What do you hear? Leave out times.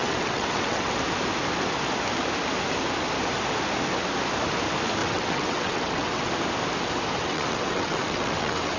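Steady rushing of a rocky mountain creek, an even hiss of water without let-up.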